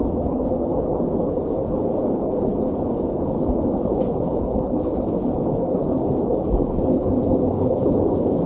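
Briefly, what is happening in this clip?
A steady, low, muffled rumble of noise with nothing standing out of it.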